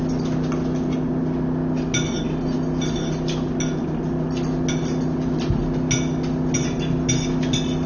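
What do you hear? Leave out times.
Forks clinking and scraping on plates during a meal.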